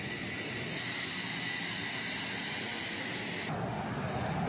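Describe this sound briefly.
Military jet engines.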